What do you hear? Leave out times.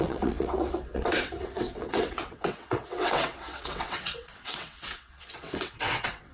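Handling noises of a cardboard presentation box being unpacked: a pointed tool scraping and tapping at the sealed label, the lid lifting off, and card and paper inserts shifting and rustling as they are taken out. The clicks and scrapes come irregularly.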